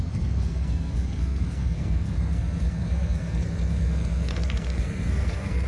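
Monster truck's engine idling, a steady low rumble.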